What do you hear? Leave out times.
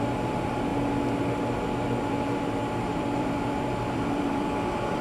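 DC TIG welding arc on aluminium plate: a steady, even hiss with a faint constant whine running under it.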